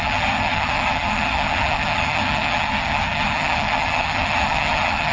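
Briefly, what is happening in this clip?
Light aircraft's piston engine and propeller droning steadily in flight.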